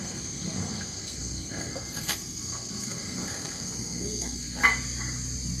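Steady high-pitched chorus of insects, with a few faint clicks and one sharp click about five seconds in.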